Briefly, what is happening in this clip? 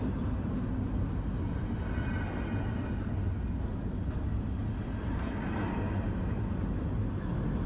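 Freight cars of a manifest train rolling past at close range.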